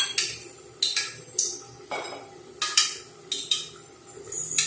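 Cookware clinking: a string of sharp, irregular metallic clinks and ticks, about a dozen, coming closer together near the end, as oil heats in an aluminium kadai.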